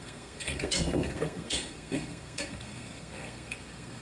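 Socket wrench ratchet clicking faintly as cylinder head bolts are tightened: a quick run of clicks about a second in, then a few single sharp clicks.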